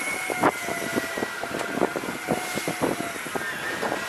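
Outboard motors of a center-console fishing boat running, with a steady whine, while waves knock irregularly against the hull in rough seas.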